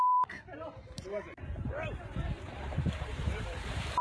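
A short single-pitched censor bleep near the start, the sound around it muted, followed by scattered voice sounds and a low rushing noise that builds from about one and a half seconds in.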